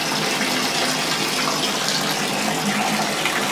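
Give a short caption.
Water running steadily from a bathtub faucet into a partly filled tub.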